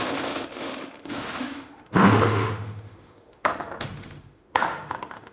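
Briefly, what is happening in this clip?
Rustling and clattering with several sudden sharp knocks, each dying away.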